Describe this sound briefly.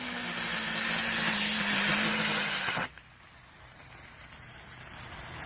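Small handheld and ground fireworks burning.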